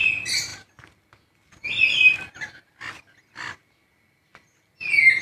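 Small parrots giving loud, harsh screeching calls: three long screeches, right at the start, about one and a half seconds in and about four and a half seconds in, with a few short chirps between them.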